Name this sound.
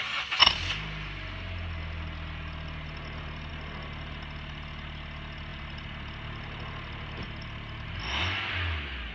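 car engine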